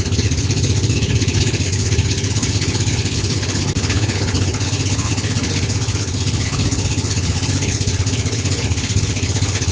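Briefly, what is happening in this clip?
Pumpboat engine running steadily as the outrigger boat cruises, a constant low hum under a steady rush of wind noise.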